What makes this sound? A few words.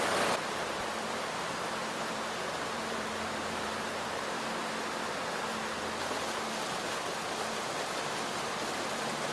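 creek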